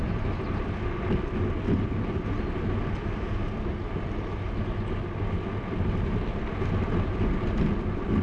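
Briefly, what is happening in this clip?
Wind rushing over a bike-mounted GoPro microphone, with tyre noise on asphalt, during a fast downhill ride.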